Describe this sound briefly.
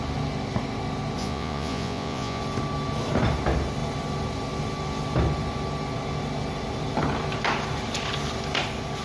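Seypa 92 PMC paper guillotine cutter running with a steady hum, broken by irregular sharp knocks and clunks as stacks of coated paper are shifted and cut.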